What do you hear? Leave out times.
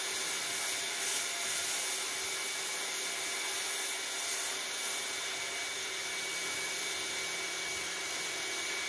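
Pressure washer running: a steady motor whine over the hiss of the high-pressure water jet cleaning styrofoam hydroponic panels.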